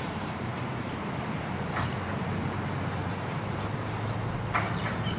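Steady low engine rumble, with a few brief high chirps about two seconds in and again near the end.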